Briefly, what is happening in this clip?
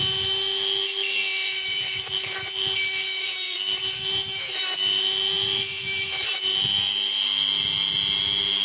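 Ryobi EHT150 rotary tool with a cut-off disc running at high speed with a steady whine.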